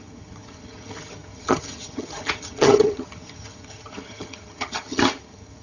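Metal tools and parts clinking and knocking as they are handled and set down on a steel workbench. There are a few sharp clicks from about one and a half seconds in, the loudest about halfway through, and a short cluster more near the end.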